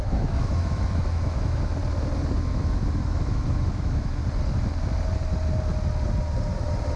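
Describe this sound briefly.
BMW R1150GS's air/oil-cooled flat-twin boxer engine pulling the bike along over a steady rush of wind.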